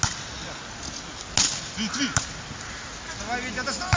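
Volleyball being struck by players' hands and forearms during a beach volleyball rally: three sharp slaps, the second the loudest.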